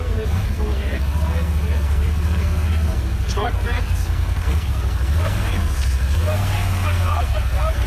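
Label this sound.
ATV engine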